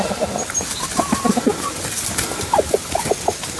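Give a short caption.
A small flock of chickens clucking in many short, irregular notes while they peck and feed.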